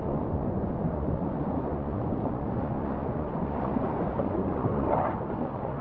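Whitewater rapids rushing steadily around a kayak, heard close up from the boat, with a brief brighter splash about five seconds in.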